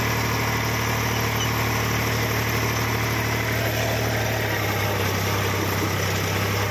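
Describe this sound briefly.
Diesel tractor engine running steadily as the tractor drives along, heard close from the driver's seat.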